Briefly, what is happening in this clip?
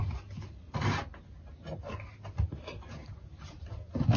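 A green plastic scoop scraping cassava ugali out of a metal cooking pot: a series of short, irregular scrapes.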